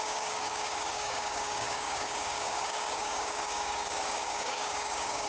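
Electric drill spinning a twisted-wire brush against the rusty steel blade of an old crosscut saw, stripping rust: a steady motor whine over a dense scrubbing hiss. Near the end the trigger is released and the motor winds down, its pitch falling.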